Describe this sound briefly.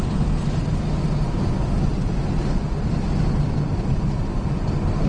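Car cabin noise while driving: a steady low rumble of engine and tyres on the road.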